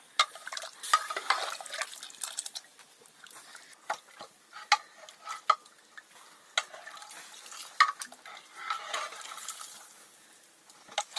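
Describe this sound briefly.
Cookware and metal utensils clattering at irregular intervals.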